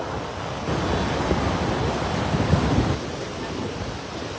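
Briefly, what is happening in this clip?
Surf washing in over rocks in shallow seawater, with wind rumbling on the microphone.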